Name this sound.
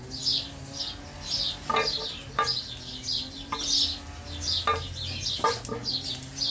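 bird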